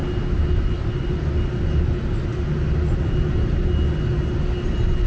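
Distant road traffic as a steady low rumble, with a faint steady hum over it.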